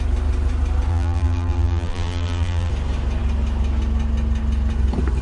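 Mitsubishi forklift's engine running at low revs with a steady low rumble and hum as the forklift drives slowly with a load on its forks, with a couple of light knocks near the end.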